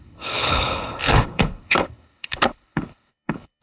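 A character's long sigh, followed by a run of light taps or knocks, about two a second, that grow fainter.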